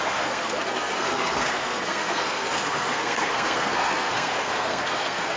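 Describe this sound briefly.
A river flowing, a steady rush of water with no let-up.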